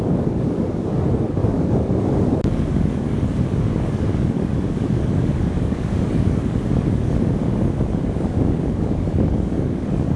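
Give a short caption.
Sea surf breaking steadily on a sandy beach, with wind buffeting the microphone as a continuous low rumble under the wash of the waves.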